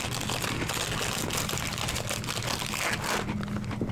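Crinkling of a Domino chocolate-and-banana cookie packet's wrapper as it is handled, with a louder burst of crinkles about three seconds in.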